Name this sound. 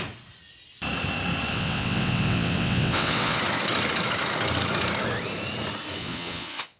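power drill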